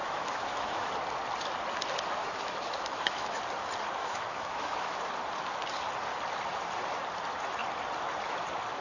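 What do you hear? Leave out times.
Shallow river running over stones: a steady rush of water, with a few faint clicks scattered through it.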